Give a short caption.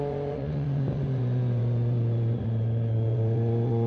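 BMW K1300R's inline-four engine breathing through an AC Schnitzer aftermarket exhaust while riding, its pitch rising and falling with the throttle.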